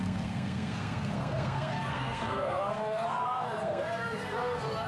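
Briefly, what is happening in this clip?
A pack of hobby stock race cars running together around the oval, a steady engine drone.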